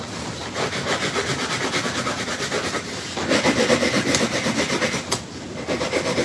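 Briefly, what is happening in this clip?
Paper rustling and sliding as sheets and a folder are handled on a tabletop.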